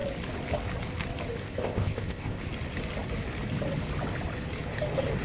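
Water lapping and splashing against a small boat's hull, a steady wash with scattered light ticks.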